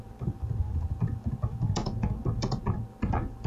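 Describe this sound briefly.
Computer keyboard being typed on: faint, irregular keystrokes in short runs.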